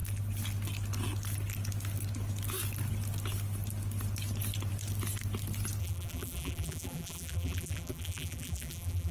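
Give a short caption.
Puppies play-biting and mouthing each other, with many small wet clicks and smacks of chewing. A steady low hum runs underneath.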